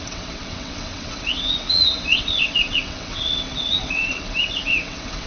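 A single bird singing one phrase of quick, slurred whistled notes before dawn, starting about a second in and ending about four and a half seconds in. It is faint over a steady low background hum.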